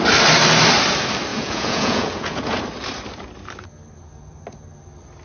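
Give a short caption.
Hardwood pellets pouring from a plastic bag into a pellet grill's metal hopper, with the bag rustling.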